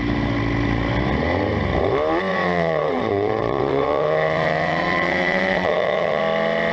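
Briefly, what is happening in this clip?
Sport motorcycle engine being ridden hard, its pitch climbing as it accelerates, dropping away as it backs off and swinging up and down again through the bends. A steady high whine runs underneath.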